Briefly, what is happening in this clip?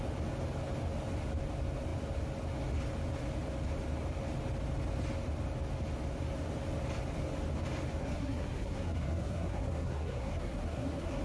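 Cabin noise on the upper deck of a Volvo B9TL Enviro 400 double-decker bus under way: the steady low rumble of its diesel engine and tyres, with a steady whine held at one pitch and a few faint rattles.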